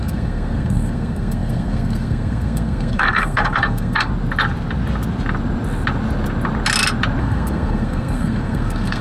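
Metal clicks and clinks from a socket ratchet and tools being worked: a cluster of quick clicks a few seconds in and a single sharper clink about seven seconds in, over a steady low background rumble.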